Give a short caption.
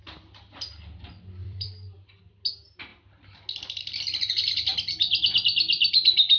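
Caged lovebird chirping.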